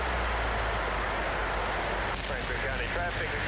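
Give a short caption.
Cessna 152's four-cylinder Lycoming engine and propeller droning steadily in flight, heard in the cockpit.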